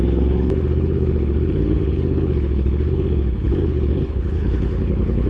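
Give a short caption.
Yamaha R1M's crossplane inline-four engine running through an Austin Racing GP1R aftermarket exhaust while riding. The pitch rises and falls with the throttle.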